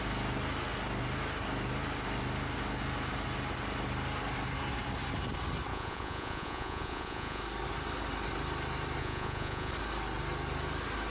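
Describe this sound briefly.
Engine of a homemade mini excavator running steadily and driving its hydraulic pump.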